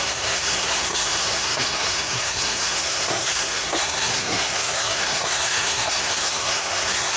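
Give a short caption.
Freight train boxcars rolling past, their steel wheels clattering steadily over the rail joints with a continuous rumble and hiss.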